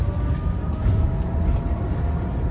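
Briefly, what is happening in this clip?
City bus heard from inside while it drives along: a steady low rumble of engine and road, with a faint whine that rises and falls in pitch.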